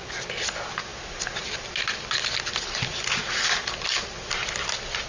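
A handmade paper mini album being handled and turned over by hand: irregular light clicks, taps and rustles of cardstock and paper embellishments, with the sharpest taps about two and four seconds in.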